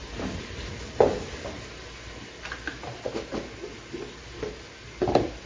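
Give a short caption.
Spoon stirring and scraping meat being sautéed in a pot, with irregular scrapes and knocks against the pot over a steady sizzle.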